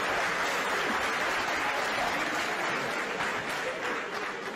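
An audience applauding, a dense clatter of many hands clapping that begins to fade near the end.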